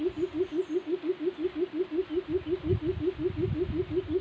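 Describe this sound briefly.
A decoy buttonquail calling.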